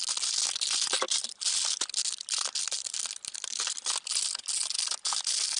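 Plastic mailing bag being cut and pulled open with a folding knife: irregular crinkling and rustling of the plastic, with crackles of the packing tape tearing.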